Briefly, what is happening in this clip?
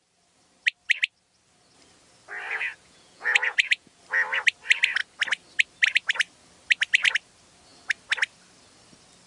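Common quail (batair) calling: short, sharp notes, often in twos and threes, mixed with longer, lower nasal notes, repeated irregularly.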